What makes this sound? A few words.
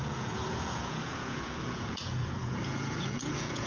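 vehicle engine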